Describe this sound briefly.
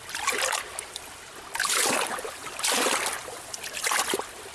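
Small lake waves lapping against rocks.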